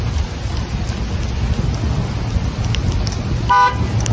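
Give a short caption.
Steady rain.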